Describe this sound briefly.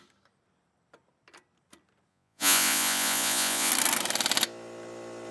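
Pneumatic impact wrench hammering a wheel's lug nuts tight.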